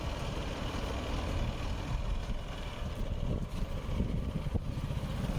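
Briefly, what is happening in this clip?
Motorcycles running along a road, a steady low rumble.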